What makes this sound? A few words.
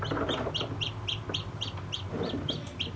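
chick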